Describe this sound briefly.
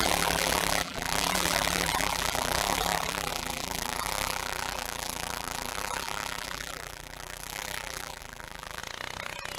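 Pulling garden tractor's engine running at full throttle as it drags a weight-transfer sled down the track.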